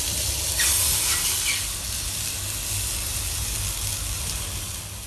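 Raw marinated chicken breasts sizzling loudly on a hot grill grate as they are laid down, the sizzle flaring up again about half a second in, over a steady low rumble. It stops abruptly near the end.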